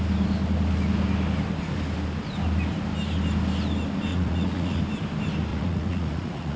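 Boat engine running with a steady low drone that fades near the end. A bird chirps a quick run of high notes about three seconds in.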